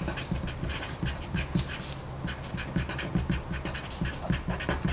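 Felt-tip marker writing on paper: a faint run of short scratches and squeaks, one for each stroke of the letters.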